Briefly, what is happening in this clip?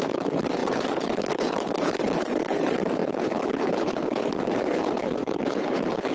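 Class 37 diesel-electric locomotive D6700, its English Electric V12 engine working under load as it hauls the train, heard from the coach behind with rushing air and wheel noise.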